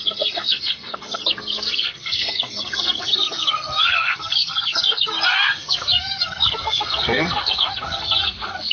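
A flock of chickens: chicks peeping continuously in rapid, high, falling chirps, with clucking and a few louder calls from older birds, the loudest about five and a half seconds in.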